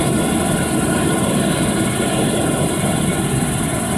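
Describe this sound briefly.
Suburban electric multiple-unit train running away along the track, a steady rumble of wheels and motors with a faint mechanical hum as it recedes. A steady high-pitched hiss runs underneath.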